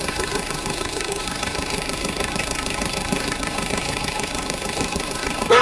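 Tata Estate station wagon's engine idling steadily, just after being started. A single short, loud horn beep sounds near the end.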